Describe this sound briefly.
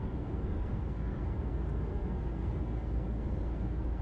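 Steady road and tyre noise with engine hum inside a car cruising at highway speed, a constant low rumble.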